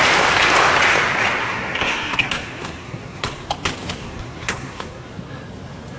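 Applause dying away, then about six sharp clicks of a celluloid table tennis ball being bounced as a player readies his serve.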